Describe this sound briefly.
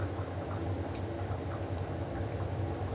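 Thick bean-and-vegetable curry (mochai kottai kuzhambu) bubbling at the boil in an unglazed clay pot, a steady sound with many small pops.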